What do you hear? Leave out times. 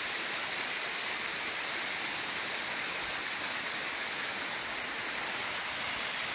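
Steady rush of water from a small waterfall cascading down rocks into a rocky creek running over rapids.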